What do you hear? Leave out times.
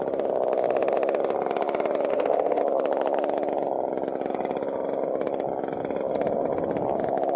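Chainsaw engine running steadily at constant speed.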